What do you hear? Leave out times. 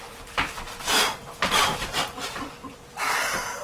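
A person working through a kung fu tiger form: sandalled feet stepping and stamping on a wooden floor, mixed with forceful breaths, in a string of short, uneven bursts.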